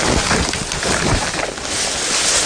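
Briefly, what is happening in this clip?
Close rustling and crackling of leafy brush and stems against a head-mounted camera as the hunter turns in his bushy hide.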